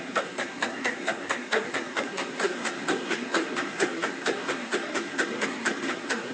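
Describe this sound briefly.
Maple syrup filter press equipment running.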